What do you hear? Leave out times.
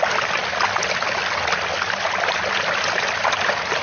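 Steady babbling of a stream, running water trickling with small irregular splashes throughout.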